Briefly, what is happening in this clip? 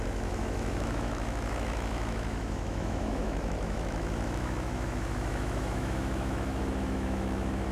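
Paramotor's two-stroke engine and propeller running steadily in flight.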